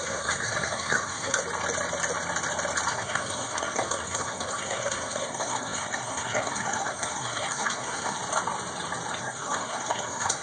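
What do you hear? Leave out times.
Water falling out of a concrete storm drain, a steady splashing rush.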